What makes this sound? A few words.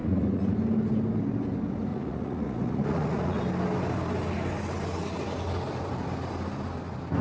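traffic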